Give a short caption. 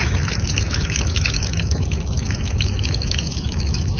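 Water trickling and gushing from bullet holes in plastic water jugs shot with 9mm rounds, over a steady low rumble.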